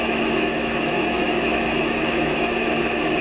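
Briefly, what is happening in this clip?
Countertop blender running at a steady speed, puréeing whole guavas with milk.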